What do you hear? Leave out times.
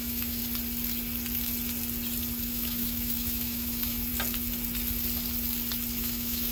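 Sausage patties sizzling on a Blackstone flat-top griddle: a steady frying hiss with a couple of faint pops, over a steady low hum.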